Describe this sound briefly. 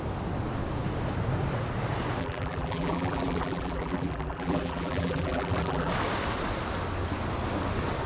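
Wind buffeting the microphone over the steady wash of sea waves, with a faint low steady hum underneath.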